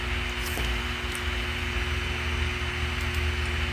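Steady room noise: an even hiss with a low, steady hum beneath it, and a few faint clicks scattered through.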